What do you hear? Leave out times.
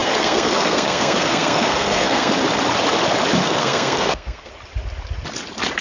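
Shallow rocky mountain stream running over stones, a steady rushing and trickling of water that changes suddenly several times between shots.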